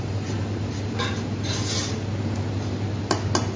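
A small serrated knife scraping and carving out the inside of a peeled raw potato: a few short, separate scraping strokes over a steady low hum.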